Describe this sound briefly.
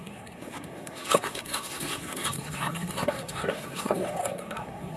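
Raw country chicken being cut into pieces on a boti, a curved blade fixed upright in a wooden base: faint scattered clicks and knocks of blade on meat and bone.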